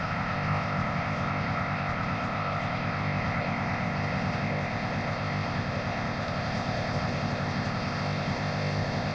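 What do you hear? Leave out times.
1999 Claas Mega 204 combine harvester running while threshing turnip rape: a steady engine and threshing-machinery drone with a constant high whine. It grows gradually louder as the combine approaches.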